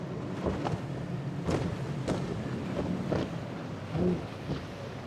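Four Mercury Racing 400 outboards on an MTI V-42 running at speed with a steady low drone, broken by several sharp slaps and splashes as the hull hits the waves.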